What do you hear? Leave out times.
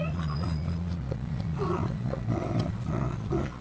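Kooikerhondje puppies play-fighting.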